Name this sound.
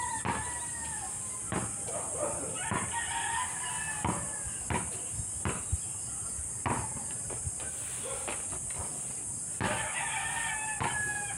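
basketball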